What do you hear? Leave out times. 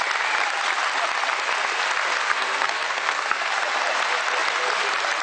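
A large concert audience applauding steadily in a theatre.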